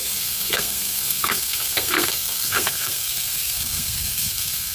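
Freezing rain falling with a steady high hiss, and scattered sharp ticks of drops or ice striking nearby surfaces, about half a dozen in the first three seconds.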